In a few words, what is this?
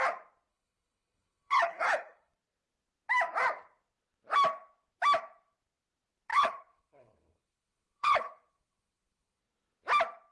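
dog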